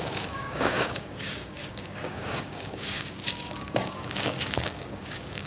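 Dry crumbled yellow sand sifting and trickling from fingers onto a sand pile, a gritty hiss with irregular small crackles from falling crumbs and lumps.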